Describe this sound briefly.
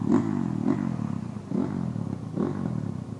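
Enduro dirt bike engines revving hard under load on a steep, rocky climb, the pitch rising and falling over and over as the throttle is worked.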